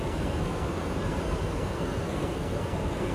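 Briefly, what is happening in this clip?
Steady low rumble of a car driving on a snow-covered road, heard from inside the cabin.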